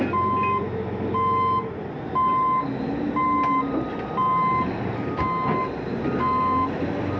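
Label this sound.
bulldozer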